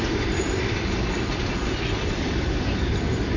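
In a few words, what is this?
passenger train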